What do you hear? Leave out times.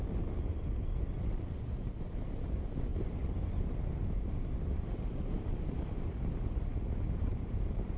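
Steady wind rush on the microphone over the Hero Xpulse 200 4V's single-cylinder engine running at an even cruising speed.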